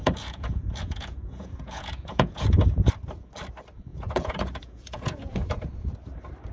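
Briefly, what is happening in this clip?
Irregular metallic clicks and clinks of a 10 mm socket wrench working the bolt of a Dacia Logan's diesel fuel filter bracket.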